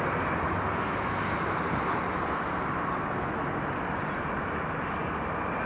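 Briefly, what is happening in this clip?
Jet airliner engines running loudly at an airport runway.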